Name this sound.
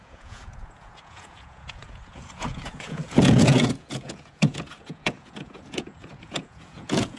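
air hose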